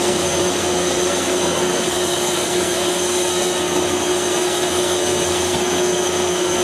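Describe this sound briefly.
Metal lathe running steadily while a tool takes a cut on a cast iron workpiece: an even machine hum with a constant high whine.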